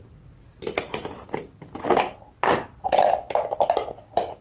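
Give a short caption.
Hard plastic novelty containers being handled and opened.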